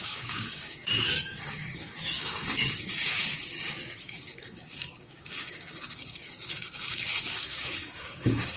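Kitchen handling sounds around a stainless steel mixing bowl: a sharp clink about half a second in, a fainter one about two and a half seconds in, and a soft thump near the end, with light rustling between.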